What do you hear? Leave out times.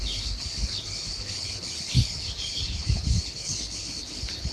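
Small birds chirping repeatedly, short falling chirps over a steady high insect buzz, with irregular low thumps on the microphone.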